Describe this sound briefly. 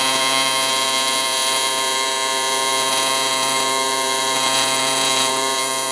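TIG welding arc on cast aluminum, buzzing steadily as the final cap pass is laid over the repaired crack.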